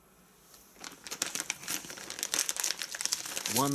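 Clear plastic packaging bag crinkling as it is handled, with dense, irregular crackles that start about a second in.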